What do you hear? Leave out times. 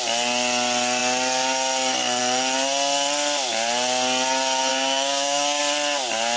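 Stihl MS 070 two-stroke chainsaw ripping lengthwise through a large mango log, its engine loaded in the cut.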